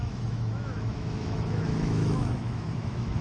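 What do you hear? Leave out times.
Interstate traffic passing below: motorcycles, cars and tractor-trailers make a continuous rumble that swells and eases as vehicles go by.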